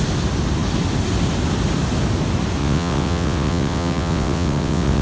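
Pacific Ocean surf washing in steadily, foaming whitewater rushing over the shallows, with wind buffeting the microphone.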